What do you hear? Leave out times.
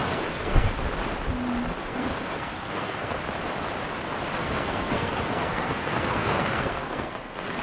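Steady rushing noise of wind and rain on a tent, heard from inside.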